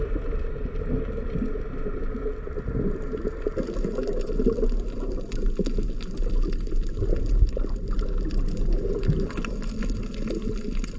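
Underwater sound picked up by a camera below the sea surface: a steady muffled rush of water with many faint crackles and clicks.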